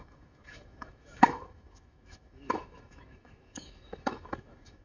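Tennis rally on a hard court: a string of sharp pops from the ball striking racket strings and bouncing off the court, the loudest about one and a half seconds in.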